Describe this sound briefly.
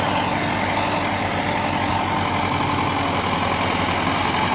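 Massey Ferguson 385 tractor's four-cylinder diesel engine running under load as it pulls a harrow through dry soil, growing gradually louder.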